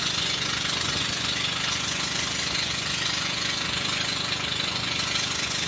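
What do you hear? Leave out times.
Banca outrigger boat's engine running steadily under way, very loud and even, with a constant hiss over it.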